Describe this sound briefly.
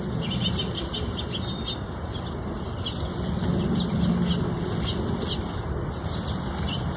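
Wild birds chirping: scattered short, high calls come and go throughout, over a steady low rumble.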